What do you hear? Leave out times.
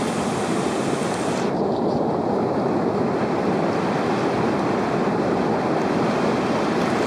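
Steady rushing roar of whitewater rapids, water pouring over and around boulders in a river.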